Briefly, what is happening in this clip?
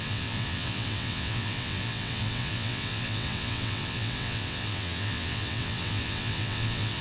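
The four Merlin V12 piston engines of an Avro Lancaster bomber running steadily together during a ground engine run, a deep even drone with no change in speed.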